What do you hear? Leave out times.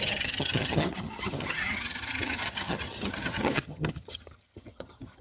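Close rustling and knocking of handling noise.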